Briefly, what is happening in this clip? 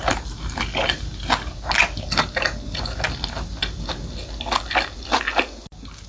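Close-miked eating of chewy jjolmyeon noodles.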